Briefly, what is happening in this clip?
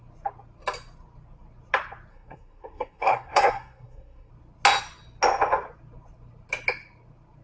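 Table knife prying and tapping at the sealed top of a small glass spice jar: a dozen or so irregular sharp clicks and knocks, a few of them longer and scraping.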